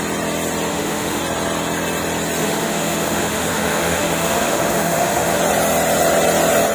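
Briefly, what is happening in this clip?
Small engine of a motorised crop sprayer running steadily as it sprays a pigeon pea crop, growing gradually louder.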